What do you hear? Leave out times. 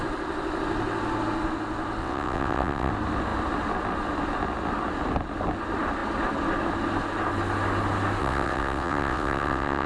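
Exhaust and rear-mounted flat-six engine of a 2006 Porsche 911 Carrera 4 cruising at steady highway speed. A continuous drone whose low note shifts a little now and then, over steady road and wind noise.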